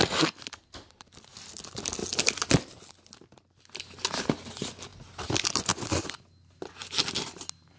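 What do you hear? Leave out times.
Cardboard shipping box and plastic wrapping being torn and crinkled open by hand, in irregular bursts of ripping and rustling.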